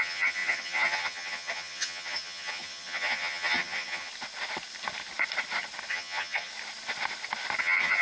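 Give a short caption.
Mountain bike and its mounted action camera rattling and clicking as they jolt along a rough gravel forest track. The sound is a steady, irregular run of small knocks and ticks over a light hiss, thin with almost no low end.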